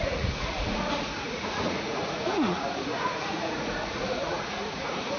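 Steady hissing room noise with faint, indistinct voices in the background.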